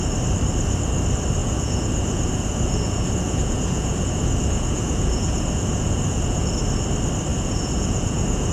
Soundscapes > Urban
250827 2938 PH Quiet night in a Filipino suburb
Quiet night in a Filipino suburb. I made this recording at about 2:00AM, from the terrace of a house located at Santa Monica Heights, which is a costal residential area near Calapan city (oriental Mindoro, Philippines). One can hear insects (mostly crickets as well as a slight hum, probably from the neighbours’ air conditioner. In the distance, dogs barking, geckos from time to time, some vehicles passing by, and in the second part of the file, some roosters slowly waking up. At #11:48, probably a bat flying over ? (please confirm if you know !) Recorded in August 2025 with an Olympus LS-P4 and a Rode Stereo videomic X (SVMX). Fade in/out applied in Audacity.
ambience, atmosphere, barking, bat, Calapan-city, calm, crickets, distant, dog, dogs, field-recording, gecko, general-noise, insects, night, Philippines, quiet, rooster, roosters, soundscape, suburb, suburban, vehicles